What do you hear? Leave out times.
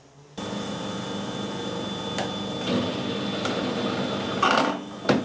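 A metal lathe starts up and runs steadily while a flat file is held against the spinning steel shaft of a lathe live centre, with a long rasping rub as the worn end of the shaft is polished.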